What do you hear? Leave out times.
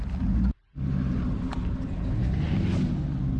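Porsche Cayenne SUV's engine running steadily at low revs as it crawls up slickrock, with a few sharp clicks over the rumble.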